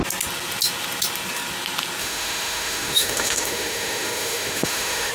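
Scattered light clicks and taps, a few each second at uneven intervals. A short squeaky chirp starts at the very end.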